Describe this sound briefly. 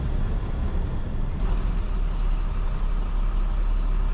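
A 2010 IC FE school bus's International MaxxForce DT inline-six diesel runs under way, with road noise and many light rattles.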